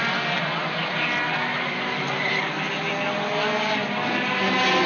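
Stock car engines running at racing speed around a paved short-track oval, several cars' engines overlapping in a steady drone that swells a little near the end as cars come past.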